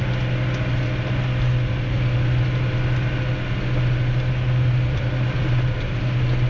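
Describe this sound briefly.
Tractor engine running steadily while driving a rear-discharge muck spreader, heard from inside the cab as a loud, even, low hum.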